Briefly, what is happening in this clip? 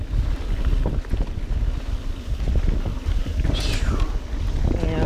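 Mountain bike riding fast down a dirt singletrack: heavy wind rush on the microphone, with tyres on dirt and the bike rattling and knocking over bumps and roots.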